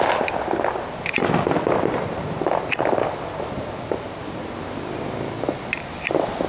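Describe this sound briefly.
Fireworks and firecrackers going off at a distance: scattered sharp pops and crackles.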